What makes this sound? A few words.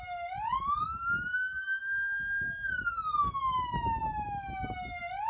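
siren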